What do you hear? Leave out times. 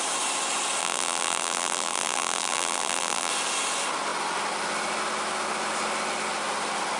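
Engine power unit of a 00 Frick circular sawmill running steadily and driving the mill.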